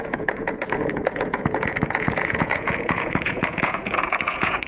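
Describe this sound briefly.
Dozens of glass marbles rolling down carved wooden serpentine tracks, a dense clatter of clicks as they knock against each other and the wood and drop into plastic toys at the bottom.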